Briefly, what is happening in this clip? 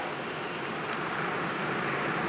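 A pickup truck driving across a railroad grade crossing.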